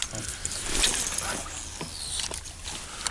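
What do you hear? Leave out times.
Fishing gear handled from a kayak.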